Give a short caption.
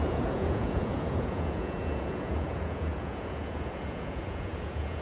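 Small surf breaking and washing up a sandy beach.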